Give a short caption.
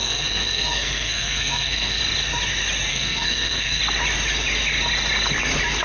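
Rainforest insects trilling steadily in several high, pulsing tones, the ambience of a Central African tropical forest.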